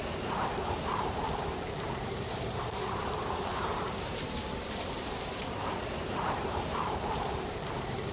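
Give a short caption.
Autumn leaves rustling: a steady, even hiss with scattered small ticks.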